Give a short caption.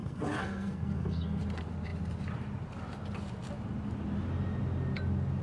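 Hands working a serpentine belt onto the crankshaft pulley under a car.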